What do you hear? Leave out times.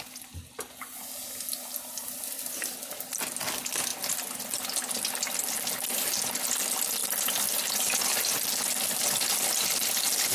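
Hot oil in an electric deep fryer sizzling around floured bass pieces.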